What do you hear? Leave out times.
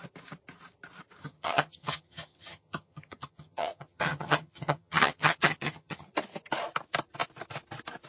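A run of close-up taps, clicks and scrapes from food and containers being handled: a knife cutting strawberries on a wooden board, eggs set one by one into a clear plastic egg bin, and cardboard boxes slid into a drawer organizer.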